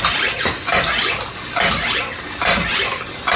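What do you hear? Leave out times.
Hand floor pump inflating a pitbike tyre's freshly fitted inner tube.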